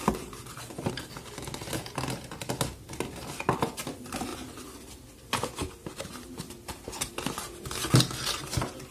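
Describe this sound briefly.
Cardstock being handled and pressed: rustling and crinkling of stiff card, with many scattered sharp clicks and taps.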